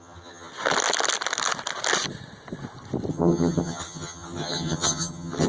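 A dog chewing a wooden stick, with irregular bursts of crunching and crackling, the loudest about half a second in.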